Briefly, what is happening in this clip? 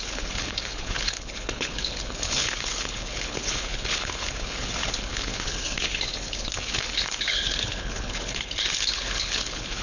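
Gym chalk blocks being squeezed and crushed by hand into crumbs and powder: a continuous dry crunching and crackling of many small breaks.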